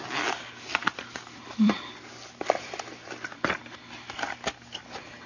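Hands handling cosmetic products and packaging inside a small makeup bag: faint rustling with scattered light clicks and taps, about one a second. One short low hum about one and a half seconds in.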